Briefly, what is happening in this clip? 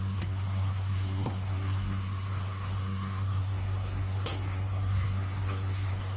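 Potato slices deep-frying in hot oil in a wok: a steady sizzling hiss broken by occasional sharp pops and crackles. A steady low hum runs underneath.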